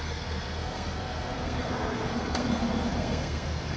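Ford Focus engine idling steadily, with one short, sharp click about two and a half seconds in.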